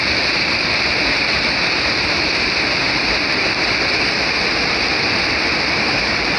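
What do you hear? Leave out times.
Fast stream of white water rushing over rocks, a steady loud rush.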